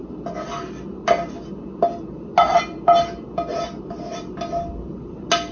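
A utensil scraping and tapping against a frying pan as food is knocked out of it into a bowl. It makes a string of short clinks, each with a brief ring, and the loudest two come about two and a half seconds in.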